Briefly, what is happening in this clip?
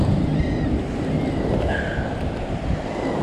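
Ocean surf washing over the rocks as a steady rushing noise, with wind on the microphone.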